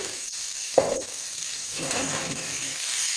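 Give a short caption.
Sliced bell peppers sizzling in hot oil in a frying pan with a steady hiss. They are being stirred, with a few sharp knocks of the utensil against the pan.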